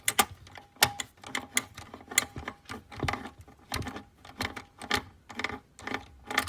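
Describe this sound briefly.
Irregular clicking and rattling of small metal and plastic parts as hands work inside an opened Kodak Carousel 850H slide projector around the focus motor, its wiring and brackets. A faint steady tone runs underneath.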